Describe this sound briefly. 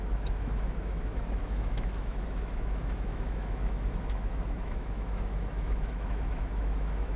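Engine and road noise heard inside the cab of a large vehicle while driving: a steady low rumble.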